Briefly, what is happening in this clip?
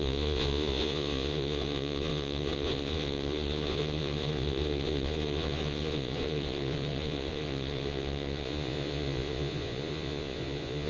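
Air rushing over an aerobatic glider's canopy, heard inside the cockpit, growing gradually quieter as the glider slows on its landing approach.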